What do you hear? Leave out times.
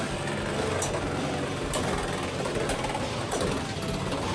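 Two Beyblade X spinning tops, Viper Tail and Knight Lance, whirring as they spin across a stadium floor. A few sharp clacks come as they strike each other.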